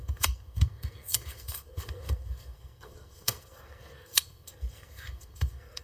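Fingers pressing and smoothing masking tape onto a plastic model hull: faint rubbing and handling with scattered small clicks and taps, two sharper ticks in the middle.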